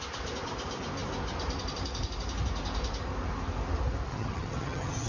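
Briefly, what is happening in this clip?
Strong storm wind buffeting the microphone with a heavy low rumble, over the steady noise of traffic on a highway.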